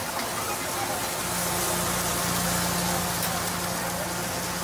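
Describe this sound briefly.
Meat cutlets sizzling in oil on a flat-top griddle, a faint steady frying hiss with a low, even hum underneath.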